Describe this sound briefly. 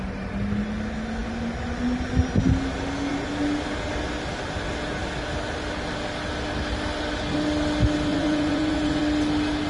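The 4.5 kW air-cooled spindle of a 1325 CNC wood router spinning up.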